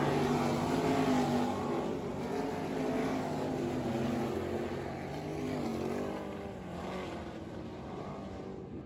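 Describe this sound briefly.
A pack of winged dirt-track sprint cars racing around the oval, several V8 engines overlapping and rising and falling in pitch.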